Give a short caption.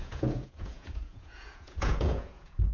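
Footsteps thudding along a hallway.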